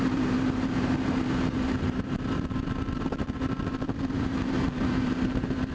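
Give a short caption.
Honda Hornet inline-four motorcycle running at steady high speed on the highway, heard under heavy wind rush on the handlebar-mounted microphone.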